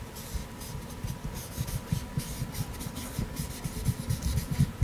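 Felt-tip marker writing on flip-chart paper: faint, quick scratching strokes, one after another, as letters are drawn.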